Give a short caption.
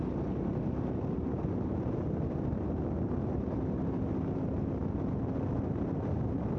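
Vintage Ford Bronco race truck driving at speed off-road: a loud, steady engine drone mixed with wind and drivetrain rumble, its engine pitch stepping up and down now and then.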